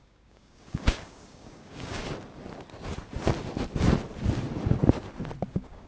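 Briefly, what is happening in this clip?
Handling noise from the hand-held recorder brushing and scraping against a fleece blanket and puppy fur.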